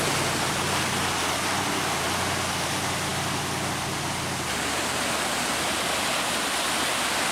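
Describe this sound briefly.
Water rushing and splashing as a Range Rover Sport wades through a flooded stream.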